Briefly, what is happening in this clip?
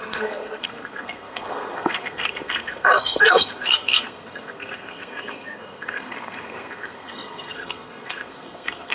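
Frogs croaking and birds calling at intervals.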